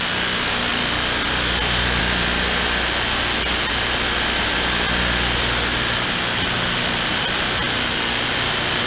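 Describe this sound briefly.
Steady hiss with a low electrical hum, unchanging throughout, with no distinct sounds standing out.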